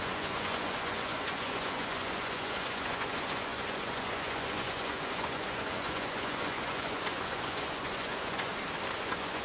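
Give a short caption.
Steady rain falling on leaves: a dense, even patter with many scattered individual drops.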